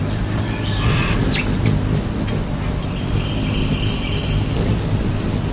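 A songbird calls for about a second and a half in the second half, a few notes held at a steady high pitch, over a steady low background hum. A brief rushing noise comes about a second in.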